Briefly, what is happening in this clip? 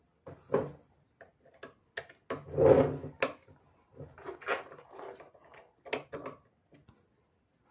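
Parts of a homemade AR-style .22 pistol's upper receiver being handled: scattered clicks, taps and rubbing of plastic and metal pieces.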